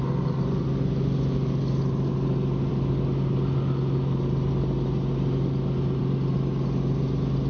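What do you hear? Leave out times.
Robinson helicopter's engine and rotors heard inside the cabin in steady forward flight: a loud, unbroken drone over a constant low hum.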